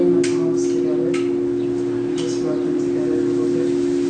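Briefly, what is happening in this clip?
Singing bowls ringing in long sustained tones that pulse slowly.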